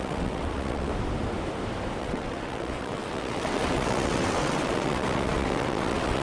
和平里, Chenggong Township - In the wind Dibian
In the wind Dibian, Sound of the waves, Very hot weather
Zoom H2n MS+ XY